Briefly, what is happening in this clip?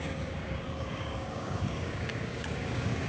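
Steady low rumble of outdoor background noise, with a few faint high ticks.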